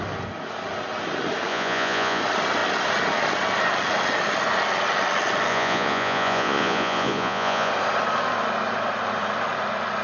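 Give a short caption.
New Holland Versatile 9684 four-wheel-drive tractor's six-cylinder diesel engine running steadily under load, pulling a tillage ripper through the soil.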